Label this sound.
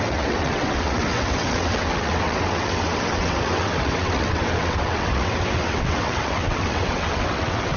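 river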